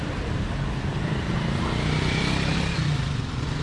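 A motor vehicle engine running steadily nearby with a low hum, amid street traffic noise.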